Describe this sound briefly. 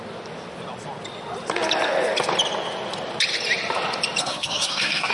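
Tennis rallies: sharp pops of racquet strikes and ball bounces at irregular intervals.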